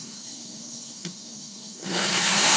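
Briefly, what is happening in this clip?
Electric drill spinning a hole saw, cutting the center hole through the boat deck's rubber tread.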